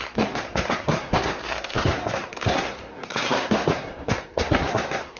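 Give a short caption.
Fireworks display.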